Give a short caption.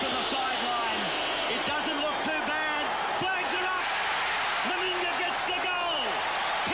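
Large stadium crowd, a steady loud din of many voices shouting and chanting at once.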